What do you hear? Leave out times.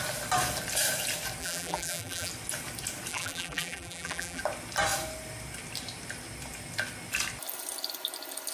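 Milk pouring in a stream into a stainless steel saucepan while a wire whisk stirs it into the roux, with many light clicks and scrapes of the whisk against the pot.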